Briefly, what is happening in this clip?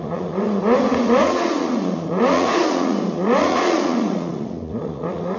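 Honda CB650R's inline-four engine, breathing through an aftermarket full exhaust system, revved over and over in neutral: quick blips that rise and fall in pitch.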